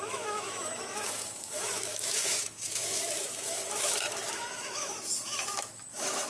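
RC4WD TF2 Marlin scale crawler's electric motor and gearing whining as it crawls up a rock, the pitch rising and falling with the throttle.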